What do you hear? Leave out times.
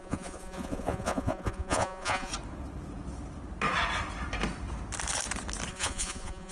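Plastic wrapping being torn and crinkled in irregular crackling bursts as a metal cookie tin is unwrapped and opened.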